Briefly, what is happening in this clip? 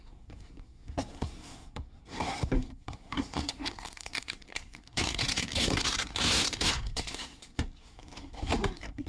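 A trading card pack wrapper being torn open and crinkled by hand.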